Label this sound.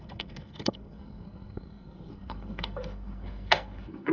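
wood lathe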